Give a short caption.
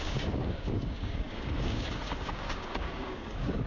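Wind rushing over the microphone with the noise of a mountain bike riding a wet, puddled trail, loud and steady with a couple of brief lulls.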